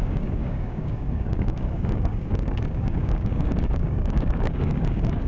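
Wind buffeting the microphone: a steady, heavy low rumble with faint scattered crackles.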